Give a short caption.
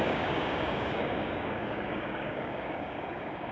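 Diesel-hauled Network Rail test train, class 97/3 and class 31 locomotives with yellow test coaches, passing through the station at speed.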